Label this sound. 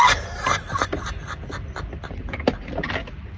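voice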